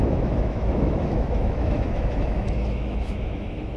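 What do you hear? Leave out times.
Wind rushing over a bicycle's handlebar camera on a fast downhill.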